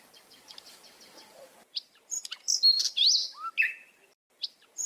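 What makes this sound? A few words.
bird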